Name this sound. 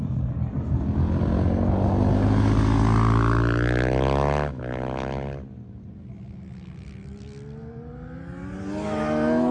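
motorcycle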